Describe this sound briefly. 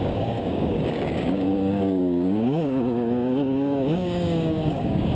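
KTM 125 EXC two-stroke single-cylinder engine ridden hard, revving up and dropping back again and again as the rider accelerates, shifts and brakes around a tight track.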